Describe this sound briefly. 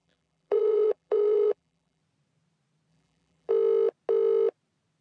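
British telephone ringing tone (ringback) as heard by the caller.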